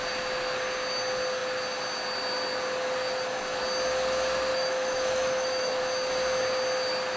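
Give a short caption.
Bauer UVF-01 water-filtration vacuum cleaner with a 2000 W motor, running steadily: an even rush of air under a constant whine.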